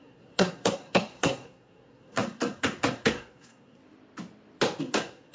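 A hammer knocking against a wall in three quick runs of blows, four in the first and five in each of the next two.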